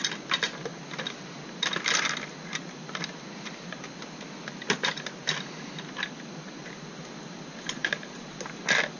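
Clear plastic windscreen and its metal mounting hardware being handled and fitted against a motorcycle headlight: scattered light clicks and taps at irregular intervals, with a sharper click near the end.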